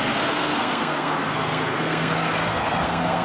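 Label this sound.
ambulance siren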